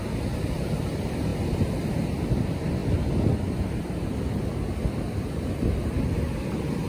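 Ocean surf breaking and washing up the beach, mixed with wind buffeting the microphone: a steady, even rushing noise, heaviest in the low range.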